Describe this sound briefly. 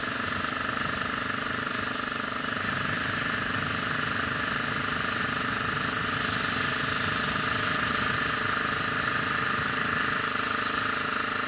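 Vehicle engine running steadily while driving, with no speeding up or slowing.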